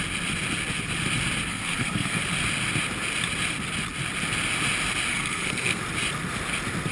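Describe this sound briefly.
Dog sled runners sliding and scraping over ice in a steady rush, with wind buffeting the camera microphone.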